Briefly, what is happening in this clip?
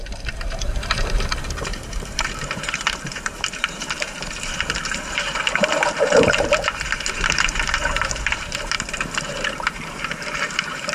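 Underwater sound picked up by a camera in a waterproof housing: a steady crackle of fine clicks over a muffled water hiss.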